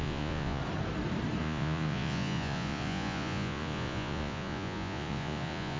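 1997 Ford Expedition's V8 engine idling steadily.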